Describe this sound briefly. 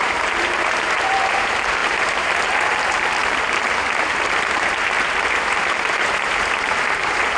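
Theatre audience applauding steadily, a dense, even clapping that holds at the same level throughout.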